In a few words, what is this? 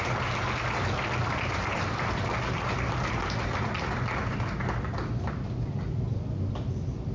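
applause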